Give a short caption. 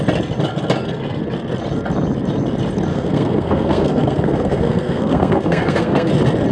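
Hand-pumped railroad pump cart rolling along the track.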